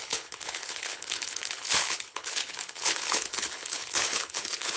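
Crinkly clear plastic wrapper crackling and rustling as hands unwrap bagged diamond-painting drills, in irregular crackles with sharper peaks about two seconds in and again just past four seconds.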